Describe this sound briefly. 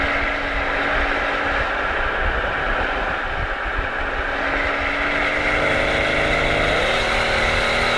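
Mercedes-Benz SL65 AMG twin-turbo V12 running at highway speed, heard from inside the cabin over steady road and wind noise.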